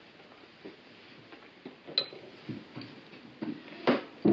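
Tableware being handled: cutlery and cups knocking against ceramic plates in scattered light clinks. There is a short ringing clink about two seconds in and two louder knocks near the end.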